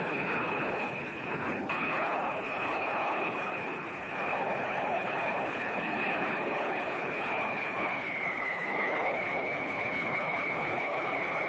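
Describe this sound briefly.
A B-52H bomber's eight TF33 turbofan engines running as it flies low.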